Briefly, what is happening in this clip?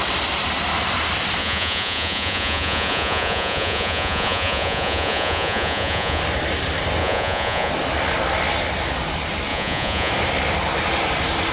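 Airbus A350-900's Rolls-Royce Trent XWB jet engines running at low taxi power as the airliner taxis, a steady jet rush with a faint whine.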